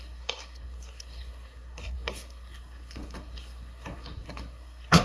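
Wooden spoon stirring chopped pork and onions in a wok, with scattered scrapes and light clicks against the pan and a quick run of three or four louder knocks near the end.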